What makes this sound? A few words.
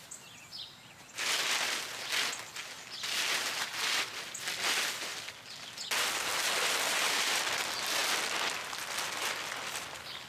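plastic sheet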